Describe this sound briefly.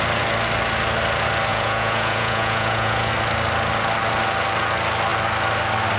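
Petrol-engined inflator fan running steadily at high speed, blowing cold air into a lying hot-air balloon envelope.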